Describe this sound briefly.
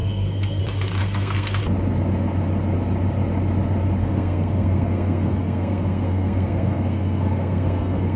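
Metal spoon clinking and scraping against a bowl, with soft eating and chewing sounds, over a steady low hum.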